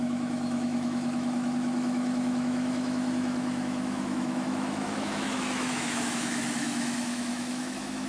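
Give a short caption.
Audi R8's V10 engine idling steadily as the car crawls along.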